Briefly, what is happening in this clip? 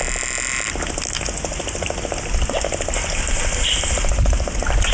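Water sloshing and slurping at the pond surface as koi gulp and black swans dabble their bills among them.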